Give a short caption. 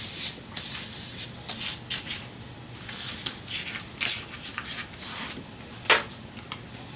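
Hands pressing and stretching pizza dough on a floured counter surface: soft, irregular rubbing and rustling strokes.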